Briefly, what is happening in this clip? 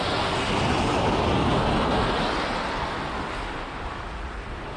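Calm sea waves breaking and washing up a beach.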